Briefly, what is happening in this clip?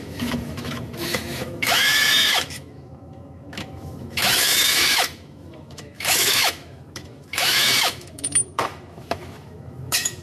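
Cordless power tool with a socket spinning out the bolts of a balancer shaft assembly, in repeated short bursts, each a quick rising whine as the motor spins up.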